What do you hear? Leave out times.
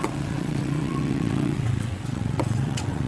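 Meat cleaver chopping glazed roast meat on a thick wooden chopping block.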